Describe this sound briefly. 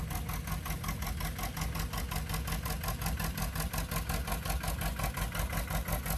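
Old tractor engine running steadily with an even beat of exhaust pulses.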